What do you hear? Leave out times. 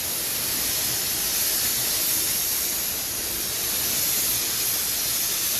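Hose-fed paint spray gun hissing steadily as it sprays paint onto a car's body panels.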